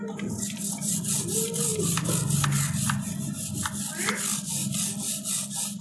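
Toothbrush bristles scrubbing a diesel-soaked motorcycle drive chain in quick back-and-forth strokes, a repeated rasping rub.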